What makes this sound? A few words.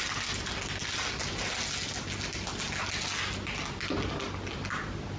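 plastic packaging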